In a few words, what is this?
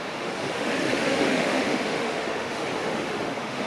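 waves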